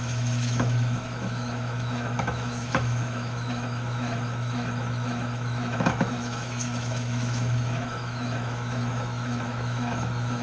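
Tribest Green Star Elite twin-gear juicer running with a steady low motor hum. A few short crackling clicks come as lemon pieces are pushed down the feed chute and crushed.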